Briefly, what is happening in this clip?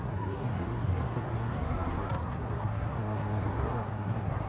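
Road traffic running continuously, with vehicle engines humming low as cars go by; the noise eases off briefly a few times and builds again as more vehicles pass.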